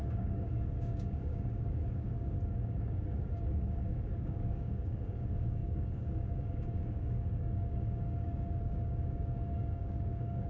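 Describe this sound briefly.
Cabin noise of a Boeing 787-9 rolling on the ground: a steady, loud low rumble from the wheels and airframe with a steady whine from its GEnx turbofan engines above it.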